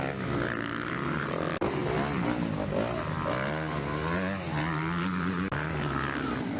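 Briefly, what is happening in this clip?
Several motocross bike engines revving hard as riders race by, the pitch rising and falling repeatedly as they open and close the throttle and shift gears.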